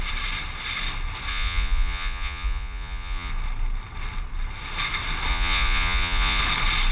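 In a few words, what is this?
mountain bike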